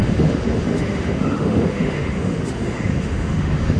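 Steady low rumble of outdoor harbour noise, with a few faint, brief higher chirps.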